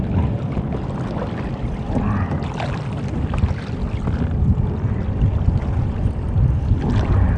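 Bay water lapping and sloshing against a kayak hull, a steady, choppy wash with a few brief sharp sounds.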